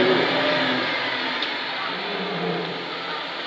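Engine of a zoo safari bus running as it pulls away, its steady noise easing off a little, with faint voices of onlookers underneath.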